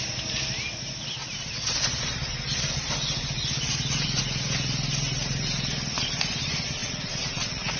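Outdoor ambience: a steady low rumble with a faint, steady high-pitched hiss above it and a few faint ticks.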